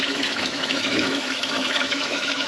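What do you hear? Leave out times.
Water rushing from a faucet into the kitchen sink.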